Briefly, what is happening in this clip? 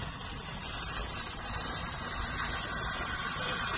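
LNER A3 Pacific steam locomotive 60103 Flying Scotsman approaching and drawing level, its running noise of rumble and steam hiss growing steadily louder.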